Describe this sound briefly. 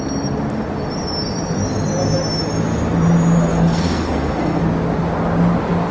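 Street ambience: a steady hum of road traffic.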